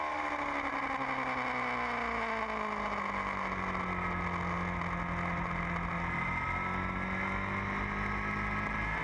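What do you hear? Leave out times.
2009 Kawasaki ZX-6R's inline-four engine at speed on track.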